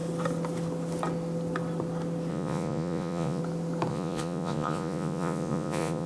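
Hand-crank can opener being turned slowly on a can: scattered small clicks and ticks from the crank and cutting wheel at an uneven pace, over a steady hum.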